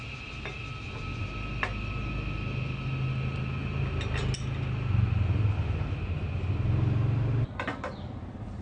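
Sharp metallic clicks and clinks of a Suzuki GN125's steering stem and triple clamps being handled and fitted together, the loudest about one and a half seconds in, over a steady hum and a faint high whine; the hum cuts off suddenly near the end.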